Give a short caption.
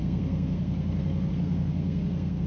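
Airboat engine and propeller running steadily and loudly.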